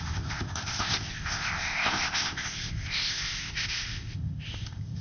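Sheets of paper being handled, sliding and rubbing against each other and the work surface in a soft continuous rustle that dies down after about three and a half seconds.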